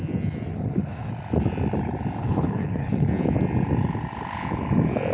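Gusty wind buffeting the microphone: a heavy, uneven low rumble that swells and dips, with a faint steady tone above it.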